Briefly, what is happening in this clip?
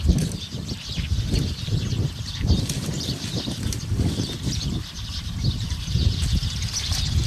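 Dry leaves and twigs rustling and crackling as a young goat browses through brush, over an irregular low buffeting of wind on the microphone.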